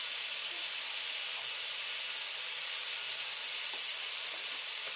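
Chopped vegetables sizzling steadily in hot oil in a kadai, with a few faint pops.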